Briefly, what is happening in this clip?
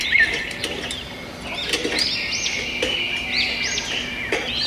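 Songbirds singing.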